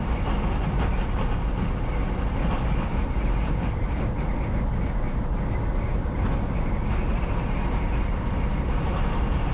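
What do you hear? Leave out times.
Semi truck running at steady highway speed, a constant engine drone mixed with tyre and road noise, heard from inside the cab.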